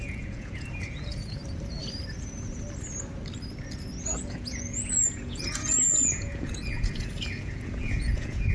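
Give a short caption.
Small birds calling in scrub.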